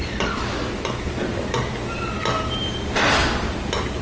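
A metal spoon tapping and clinking against a frying pan of hot sugar syrup as the syrup is spooned over a skewer of fruit to coat it for tanghulu: sharp taps every half second or so, some ringing briefly, with a short louder rush of noise about three seconds in.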